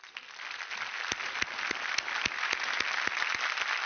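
Studio audience applauding: the clapping swells up from silence over about the first second, then holds steady.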